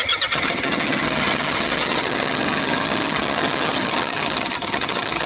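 Husqvarna TE300i's two-stroke single-cylinder engine, fitted with an FMF front pipe and rear silencer, starts a fraction of half a second in and runs steadily with a rapid crackle of firing strokes, then is shut off right at the end.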